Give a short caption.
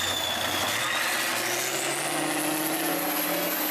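Tatra 815 6x6 trial truck's diesel engine working hard under load as it drives up through deep mud.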